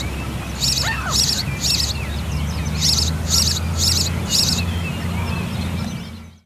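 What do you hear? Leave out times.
House sparrow chirping.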